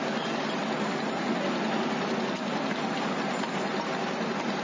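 Steady street din with an engine running, as at a roadside market beside traffic.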